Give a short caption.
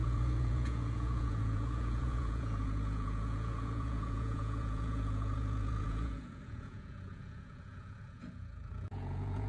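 JCB 3DX backhoe loader's diesel engine running under load as the front bucket pushes and scoops soil.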